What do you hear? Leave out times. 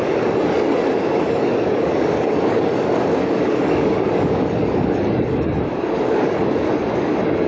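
Electric passenger train crossing a steel truss rail bridge.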